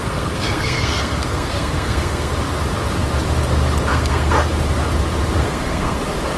Dubove Park, Spearwood, Western Australia - Popular Dog Park - Birds, Dog and Anthropophony.
Apologies about the rather crude mastering on this - still learning how to remove wind gust noises smoothly.
Had to cut the recording short as my friend, who lives adjacent the park, brought his dogs down for a chat.
This park is very popular at 5pm with the local dog owners - original-to-the-area Italians, Croatians and Anglo Australians make an excellent, ragtag group of dog owners.
Recorded with h2n - surround mode. Zoom windjammer.